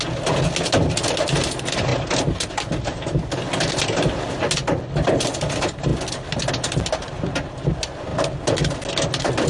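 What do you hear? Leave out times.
Hail pelting a vehicle's roof and windshield, heard from inside the cab: a dense, irregular clatter of hard ticks and knocks over a steady low rumble.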